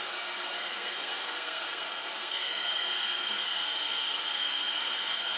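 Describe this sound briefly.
Surface grinder running with its resin-bonded diamond wheel.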